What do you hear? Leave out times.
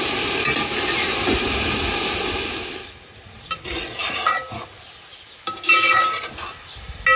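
Meat and chopped onions sizzling as they fry in a metal pot, with a metal spoon clinking and scraping against the pot as they are stirred.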